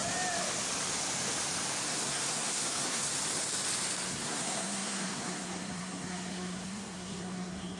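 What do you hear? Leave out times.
Thick slurry gushing from a submersible slurry pump's discharge hose into a pit.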